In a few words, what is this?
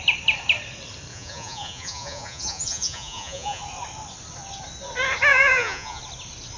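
rooster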